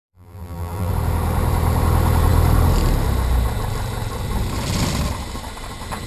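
Piper PA-28's piston engine and propeller heard inside the cockpit, running loudly and then winding down as the engine is shut down. A few sharp clicks come near the end.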